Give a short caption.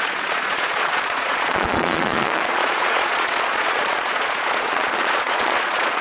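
Steady rushing, crackling noise of a fast downhill ride: wind on the camera microphone mixed with the rolling noise of the ride.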